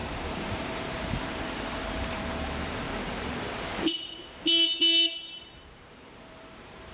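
Motorcycle horn on a 1999 Yamaha XVS650 Classic tested: a brief tap about four seconds in, then two short beeps close together, over a steady hiss of background noise.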